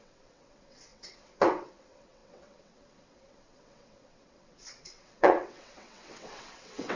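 Two steel-tip tungsten darts (Harrows Elite, 23 g) thudding into a bristle dartboard, one strike about one and a half seconds in and another about four seconds later. Fainter clicks and rustles come between the strikes.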